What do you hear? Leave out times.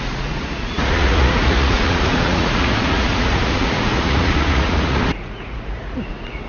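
Steady rushing noise with no clear pitch.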